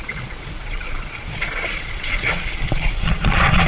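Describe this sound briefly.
Lake water sloshing and splashing around a camera held at the surface beside a wading horse.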